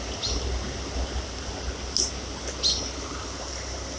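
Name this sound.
bird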